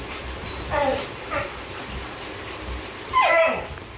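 Two dogs play-wrestling, giving short whimpering yips about a second in and a louder whine that falls in pitch near the end, over a steady low rumble.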